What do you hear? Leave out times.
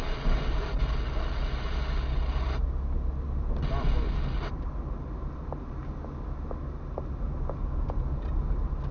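Car cabin sound while driving slowly over a rough gravel and dirt road: a steady low rumble of tyres and engine.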